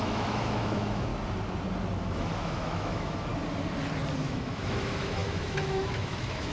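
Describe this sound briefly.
Road and traffic noise heard from a moving vehicle: a steady low rumble with wind and tyre noise.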